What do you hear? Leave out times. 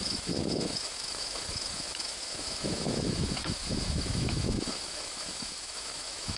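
Insects in the field give a steady, high-pitched trill.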